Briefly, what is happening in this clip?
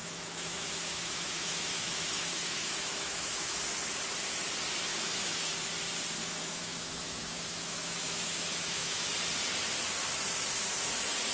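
Pressure washer spraying a steady high-pressure jet of water through a 15-degree nozzle against the flat side of an RV, rinsing it down, with a steady hum underneath.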